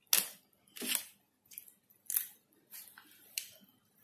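Crispy fried chicken coating crunching as it is torn and chewed: about six short, separate crunches over four seconds.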